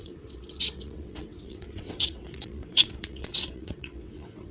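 Plastic toy soldiers being handled and set down on a plastic playset: an irregular run of short, sharp clicks, taps and scrapes over a low steady hum.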